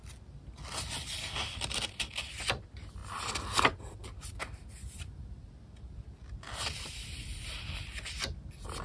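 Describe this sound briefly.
Pages of a Pentalic 4x6 sketchbook being turned by hand.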